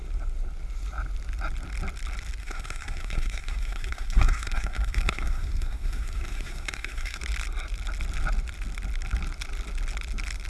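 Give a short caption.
Snowboard sliding and carving on groomed snow.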